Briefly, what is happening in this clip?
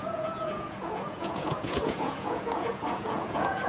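Animal calls: a run of short pitched calls and squeaks that grows busier and louder.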